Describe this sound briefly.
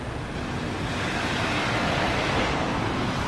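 Car passing close on a street, its road noise swelling and fading.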